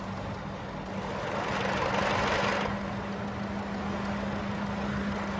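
1919 Wolseley's shoe brake on a spinning wheel: a steady low hum with a rushing scrape that swells about one and a half seconds in and dies away a second later, as the high-friction brake shoe is forced against the wheel to slow it.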